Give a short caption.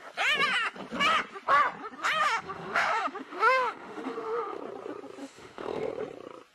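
Hyenas and a lion calling during a fight: about six loud calls in quick succession, each rising and falling in pitch.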